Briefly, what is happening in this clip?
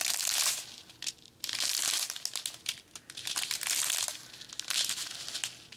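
Small clear plastic zip bags of diamond painting drills crinkling as they are handled and shuffled, in irregular bursts.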